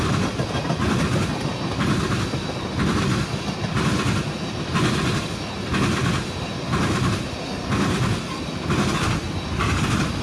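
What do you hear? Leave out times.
Freight train of tank cars rolling past close by, its wheels clacking over the track in a steady, rapid clickety-clack rhythm over a continuous rumble.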